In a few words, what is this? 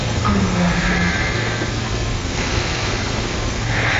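breathing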